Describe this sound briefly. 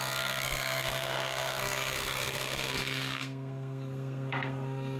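Electric jointer-planer running with a steady hum.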